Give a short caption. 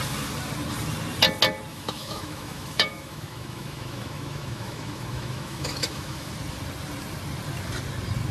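Noodles and vegetables being stir-fried in a steel wok: a metal spatula scrapes and clanks against the pan while the food sizzles, over a steady low rumble.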